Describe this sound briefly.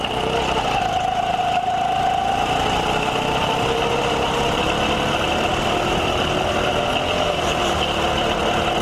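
Go-kart engine running hard, heard close on board, its pitch climbing and falling over and over as the throttle is opened and eased through the corners, with a few brief dips.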